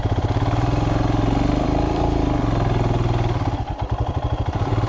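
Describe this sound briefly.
Royal Enfield Himalayan's single-cylinder engine running under way, its note rising and falling with the throttle.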